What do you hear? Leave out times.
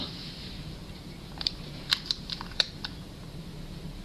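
Light clicks and taps of two small ashtrays being picked up and handled, one of them a cast epoxy-resin copy.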